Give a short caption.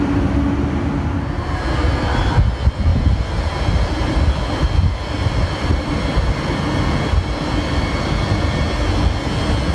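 A train running at the station: a steady low rumble under a low hum.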